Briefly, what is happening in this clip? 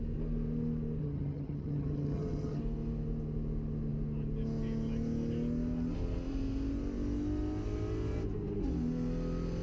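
GM LFX 3.6-litre V6 in a swapped Mazda MX-5, heard from inside the cabin while driven hard on track: loud, its pitch climbing and falling as it is worked through the gears and corners.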